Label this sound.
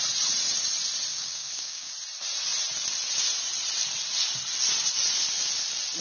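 frying batter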